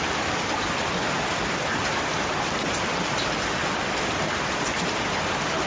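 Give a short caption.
Steady rain falling, an even hiss with a few scattered sharper drops.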